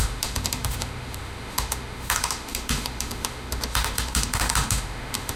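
Typing on a computer keyboard: quick runs of keystroke clicks with short pauses between them.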